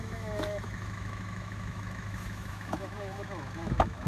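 Small cargo truck's engine idling steadily, a low even hum.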